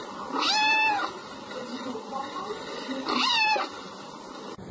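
A domestic cat meowing twice, about two and a half seconds apart, each a short call that rises and falls in pitch.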